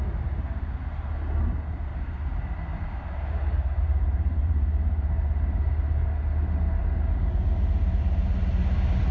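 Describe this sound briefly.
Freightliner Class 66 diesel locomotive, with its two-stroke V12 engine, passing close by with a train of container flat wagons.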